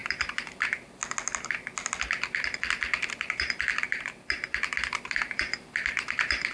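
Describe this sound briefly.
Continuous fast typing on a Vortex VX64 Lite mechanical keyboard fitted with KTT Sea Salt linear switches.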